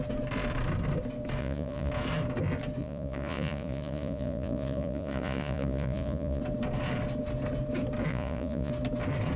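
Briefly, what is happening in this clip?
Power drain snake running, its cable spinning in a blocked kitchen sink drain line: a steady motor hum with irregular scraping and rattling as the cable is fed into the pipe.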